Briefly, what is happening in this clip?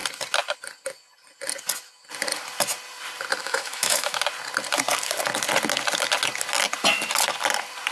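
Hands handling a printed circuit board, loose plastic LEDs and masking tape on a desk.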